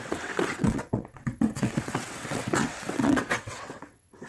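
Cardboard box flaps being opened and handled by hand: a series of irregular scrapes, rustles and taps of cardboard, dying away near the end.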